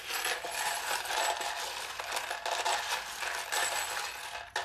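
A handful of small metal charms shaken and rattled together for a charm cast: a dense, continuous jingling clatter that stops shortly before the end.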